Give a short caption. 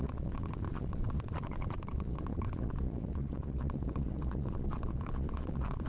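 Steady rumble of a car's engine and tyres heard from inside the cabin while driving.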